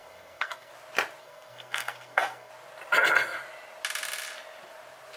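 A plastic tub of metal glow plugs and its lid being lifted and cleared off the workbench: a few sharp clicks and clinks, a louder rattle about three seconds in, and a short scrape just after.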